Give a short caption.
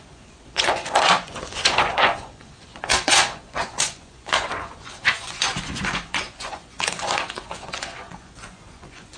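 Thin plastic membrane switch sheets of a keyboard crinkling and rustling as they are handled and lifted out, with irregular clicks and taps against the plastic keyboard case.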